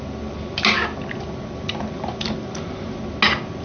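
A metal ladle clinking sharply against a stainless steel pot twice, about two and a half seconds apart, with fainter knocks and the soft sound of thick lentil soup being scooped into a plastic tub.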